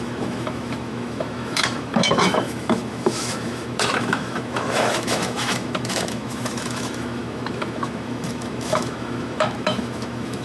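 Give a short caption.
Irregular metal clinks, taps and scrapes of hand work on a motorcycle's rear brake caliper and pads, in small clusters, over a steady low hum.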